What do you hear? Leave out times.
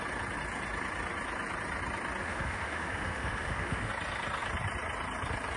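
Volvo FH 460 tractor unit's 13-litre six-cylinder diesel idling steadily, with a few low rumbling swells along the way.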